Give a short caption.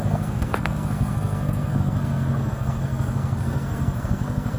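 Motor vehicle engine running at a steady, even speed, heard from on board while travelling.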